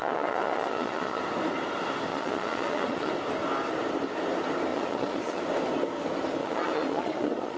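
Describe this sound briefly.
Keikyu 2100-series electric train running at speed, heard from inside the front car: steady running noise of wheels on rail and motors.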